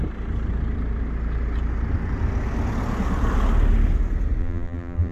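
Road traffic: a steady low rumble, with a vehicle passing by that swells to its loudest about three and a half seconds in and then fades.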